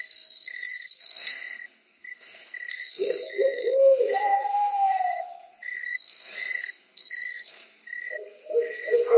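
Night forest ambience: crickets and insects chirping, with a short chirp repeating about twice a second over a steady high trill. An owl hoots about three seconds in and again near the end.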